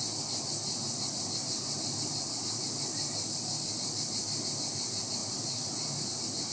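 Steady high-pitched background hiss with a fast, fine flutter, over a faint low hum; no separate sounds stand out.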